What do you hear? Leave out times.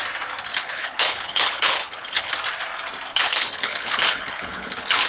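Marbles rolling and clattering down a GraviTrax plastic marble-run tower.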